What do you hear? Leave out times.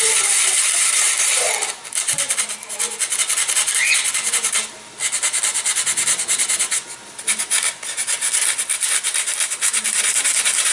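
Hand sanding with a small piece of sandpaper on the wooden spacer blocks of a balsa and plywood model fuselage, taking them down flush with the blind nuts.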